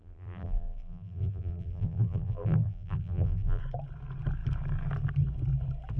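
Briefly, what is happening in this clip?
Muffled underwater sound heard through a diving camera's housing.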